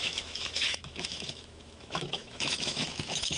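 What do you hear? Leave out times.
Small objects being handled inside a car's front cabin: irregular clinks, clicks and rustling, with a few sharper knocks.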